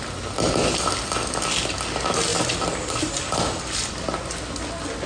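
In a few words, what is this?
cutlery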